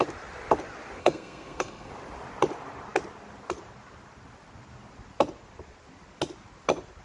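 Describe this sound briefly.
Hatchet chopping into a fallen tree limb.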